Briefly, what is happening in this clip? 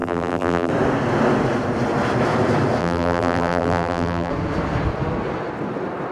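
Swiss Airbus A340-300 four-engine jet airliner flying low overhead on landing approach with gear down.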